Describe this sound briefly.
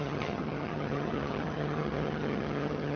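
Steady noise of a gas burner under a kadai of hot oil with palli pakodi deep-frying in it.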